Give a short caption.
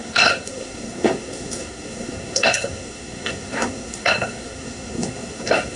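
Spatula scraping and tapping against a glass mixing bowl as cake batter is poured into pans.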